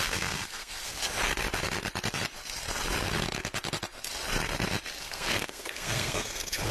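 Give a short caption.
Close-up crunching of refrozen shaved ice being bitten and chewed.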